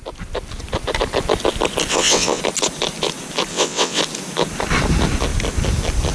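A small silver fish held in the hand while the hook is worked out of its mouth makes a rapid, even series of croaking grunts, about eight a second. After about four and a half seconds the grunting gives way to wind and handling noise, with one sharp sound near the end.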